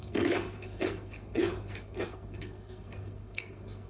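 Crisp potato chips (San Carlo 1936) bitten and chewed with the mouth close to the microphone: four crunches over about two seconds, the later ones fainter.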